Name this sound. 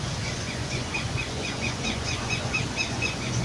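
bird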